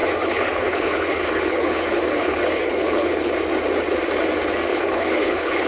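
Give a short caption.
Steady rushing roar of freefall wind during a tandem skydive, heard through a TV speaker and re-recorded, so it comes out muffled and even without changing.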